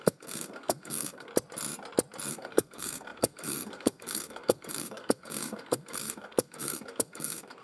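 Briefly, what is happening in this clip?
Old single-cylinder AKITU 2.5 hp kerosene stationary engine running steadily: an even rhythm of sharp firing strokes with mechanical clatter between them.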